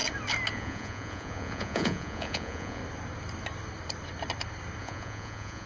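Plastic recoil starter housing of a Kohler Courage lawn mower engine being lifted off and handled against the engine shroud while the replacement starter is trial-fitted: a few scattered clicks and knocks, the loudest about one and a half seconds in.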